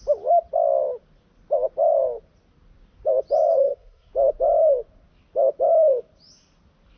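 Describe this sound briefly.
Spotted dove cooing.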